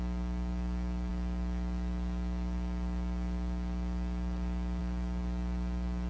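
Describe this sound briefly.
Steady electrical mains hum on the nest camera's audio line: a low buzz with many evenly spaced overtones over a faint hiss, unchanging.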